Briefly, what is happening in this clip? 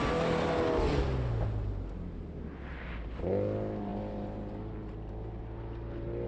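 Turbocharged four-cylinder rally car engines revving hard on a snow track, pitch climbing and dropping through gear changes as a car approaches.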